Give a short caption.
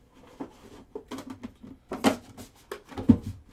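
Handling of a Panini Immaculate trading-card box: scattered knocks and clicks as the lid is lifted off and the inner card box is taken out.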